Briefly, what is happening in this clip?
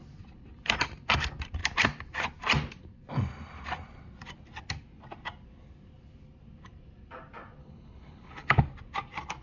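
Shotgun being handled by hand.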